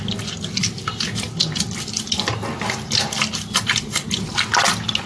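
Irregular small splashes and drips of water as raw chicken pieces are rubbed and rinsed by hand in a bowl of water.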